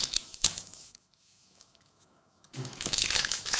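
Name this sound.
card pack wrapper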